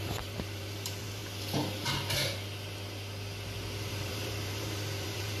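A ladle and gloved hand stirring thick marinade in a stainless steel pot, with a few knocks and clinks of the ladle against the pot, loudest one and a half to two and a half seconds in. Under it runs a steady low hum that cuts off near the end.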